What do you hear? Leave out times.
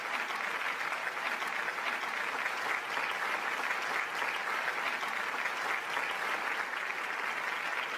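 Sustained applause: many hands clapping steadily.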